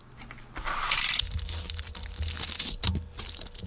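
A padded paper envelope being torn open, with one loud rip about a second in, followed by softer crinkling and rustling of the plastic packs as the contents are handled.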